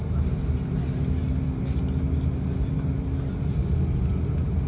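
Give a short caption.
Steady low rumble and hum heard inside the cabin of an Airbus A340-500 on the ground, from its engines and air systems. A few faint droning tones drift slowly upward in pitch.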